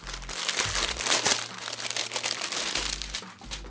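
Clear plastic packaging bag crinkling and rustling in rapid, continuous crackles as gloved hands open it and pull out a cotton towel.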